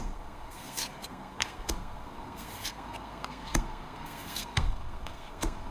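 Trading cards being handled: cards slid one by one off a hand-held stack and laid down on a playmat, giving light clicks and rustles, with a louder bump about five seconds in.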